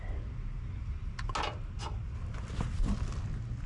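A few short knocks and clicks, two close together about one and a half seconds in and one at two seconds, from hands and the camera handling gear at the unit, over a steady low hum.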